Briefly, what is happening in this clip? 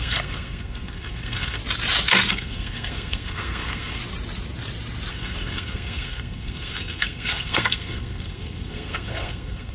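Kitchen knife slicing the roots off green onions by hand, heard as a few short, sharp cutting snaps and rips at irregular intervals.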